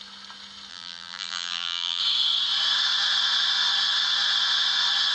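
Sound decoder of a Märklin 39009 H0 model of a DB class 01 steam locomotive playing its injector sound through the model's loudspeaker. A steady steam hiss swells in about one and a half seconds in and then holds.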